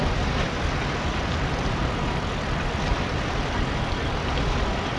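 Steady low engine rumble from a Great Lakes ore freighter passing close by, with a constant outdoor noise over it.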